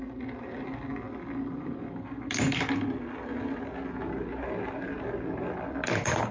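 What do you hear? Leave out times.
A marble rolling steadily around a wooden spiral track.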